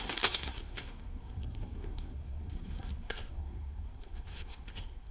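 A trading-card pack wrapper crinkling as the cards are pulled out of it, then a few soft clicks as the cards are slid one behind another, over a steady low hum.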